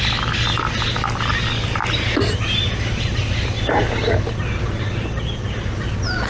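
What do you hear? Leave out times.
Hot coffee poured from a lidded titanium pot into an enamel camping mug.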